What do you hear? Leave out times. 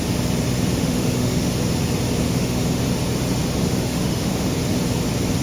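Small aircraft's engine running steadily, heard from aboard: an even low hum with a few steady tones over rushing noise.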